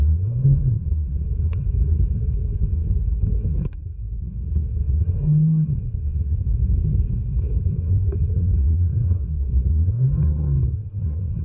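Wind buffeting an action camera's microphone at sea: a loud, uneven low rumble, with a few light clicks.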